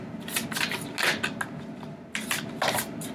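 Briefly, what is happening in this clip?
A Thoth tarot deck shuffled by hand: a quick, uneven run of card clicks and flicks.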